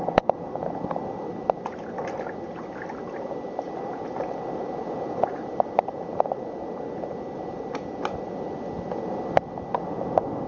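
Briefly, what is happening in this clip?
Water dripping and splashing into standing water on a flooded floor, in irregular sharp drops over a steady rushing noise.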